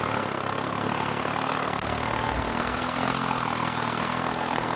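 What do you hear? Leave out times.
New Holland 5620 tractor's diesel engine working under load in fourth medium gear, pulling a tillage implement through the soil, its modified fuel pump letting it hold its revs.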